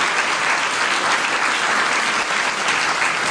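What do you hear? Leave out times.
Audience applauding steadily: a dense, even clapping that keeps up without a break.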